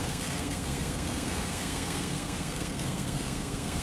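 Heavy rain drumming steadily on a car's roof and windscreen, heard inside the cabin over the low hum of the engine and tyres on the wet road.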